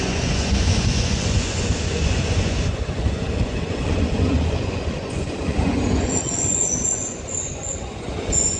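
A DEMU (diesel-electric multiple unit) train rolling into the station, a steady heavy rumble of the train running on the rails. A thin, high wheel or brake squeal joins in during the last few seconds.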